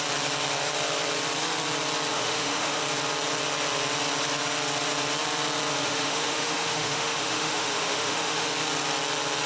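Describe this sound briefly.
Electric motors and propellers of a MikroKopter Koax-Quadro X8 octocopter, heard from its onboard camera, giving a steady multi-tone hum while it hovers. The pitch shifts slightly now and then as the motors adjust their speed.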